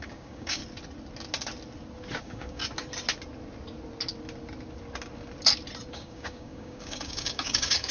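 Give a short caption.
Scattered clicks, knocks and metallic clinks from fitting a kitchen kickboard: the board knocking against cabinet legs and tile, and small metal plinth clips being handled.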